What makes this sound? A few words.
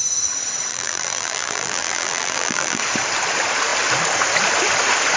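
stream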